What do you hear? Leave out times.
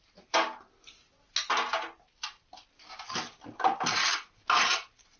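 A steady machine hum with a low drone while molten metal is poured into a casting flask.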